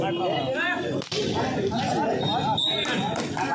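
Crowd chatter and men's voices at an outdoor volleyball match, broken by a few sharp slaps of a volleyball being struck, most of them in the second half.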